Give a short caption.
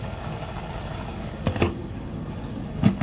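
A glass pot lid knocking and clinking against a metal cooking pot.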